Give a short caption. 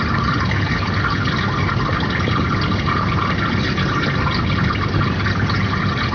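Small brook trickling and splashing steadily over a shallow bed.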